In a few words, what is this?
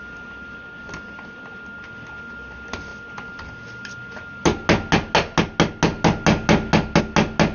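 hammer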